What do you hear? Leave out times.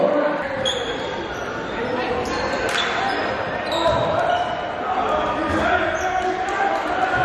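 Live basketball game in a gym: the ball bouncing on the hardwood court amid voices of players and spectators, echoing in the large hall.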